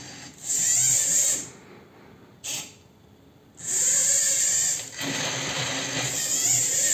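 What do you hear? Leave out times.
RC servo motors of a 3D-printed four-axis robotic arm whirring as its joints move in turn. There are three bursts with short pauses between.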